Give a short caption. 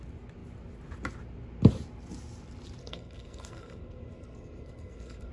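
Hands pressing and mixing straw with grain spawn in a plastic bucket: rustling and crunching of straw.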